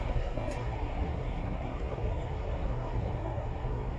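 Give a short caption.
MTR Tuen Ma line IKK electric train pulling out of the station.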